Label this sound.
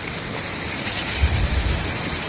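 frying steak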